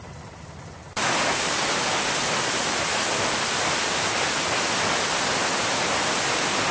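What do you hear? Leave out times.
Jet engines of an F/A-18 Super Hornet at full power on a carrier flight deck.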